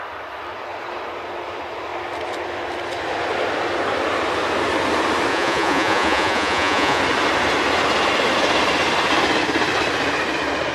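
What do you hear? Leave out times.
Locomotive-hauled passenger train crossing a concrete railway viaduct.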